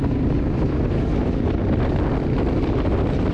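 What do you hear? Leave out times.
Heavy wind buffeting the microphone of a motorcycle on the move, with the AJP PR7's single-cylinder engine running steadily underneath.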